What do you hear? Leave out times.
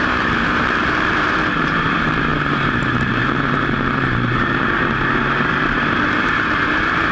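Dirt-track modified race car's V8 engine under race power, heard from the car itself over loud wind and road noise.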